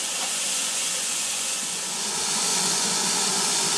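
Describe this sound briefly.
Steam hissing from GWR 9400-class pannier tank locomotive No. 9466 as it moves along the line with its train, getting louder in steps as it draws nearer.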